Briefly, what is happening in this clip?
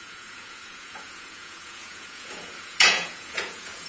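Milk boiling up in a stainless steel pot on a gas burner: a steady sizzling hiss that slowly grows louder as the foam rises to the rim.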